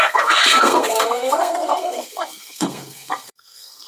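Domestic chickens clucking, with one hen giving a drawn-out, wavering call about a second in.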